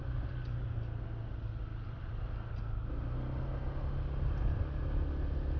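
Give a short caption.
Honda ADV150 scooter's single-cylinder engine running under way on a dirt track, with heavy wind rumble on the microphone.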